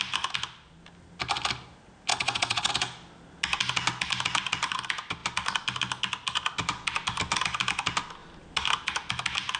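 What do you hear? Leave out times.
Fast typing on an HP OMEN Encoder mechanical keyboard with Cherry MX Brown switches, which are tactile and non-clicky.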